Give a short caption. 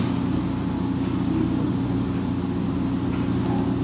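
Steady low mechanical hum with several pitched tones.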